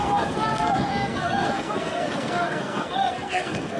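Several voices shouting and calling over one another, too mixed to make out words, with wind noise on the microphone.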